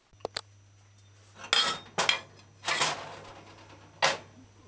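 A ceramic plate being handled and set down: two light clinks, then several louder knocks and short scrapes of dishware about a second apart.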